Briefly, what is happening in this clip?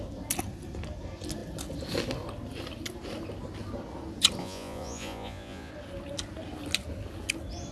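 A person biting and chewing crisp raw fruit.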